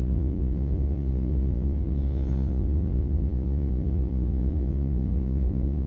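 Cabin noise of an Airbus A320 in flight: a steady low rumble of the engines and rushing air, heard inside the passenger cabin. A brief faint hiss comes about two seconds in.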